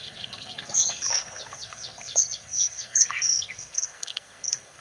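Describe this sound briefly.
Several songbirds singing at once: overlapping rapid trills and short, sharp high chirps.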